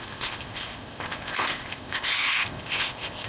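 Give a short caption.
Cardstock being handled and pressed flat by hand: paper rustling and fingers rubbing and sliding over the card, with a few sharp taps.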